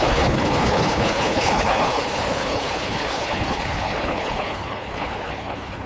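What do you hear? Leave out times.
A train passing over a stone railway viaduct.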